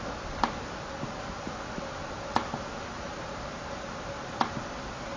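Three faint, sharp computer mouse clicks about two seconds apart, over a faint steady hum.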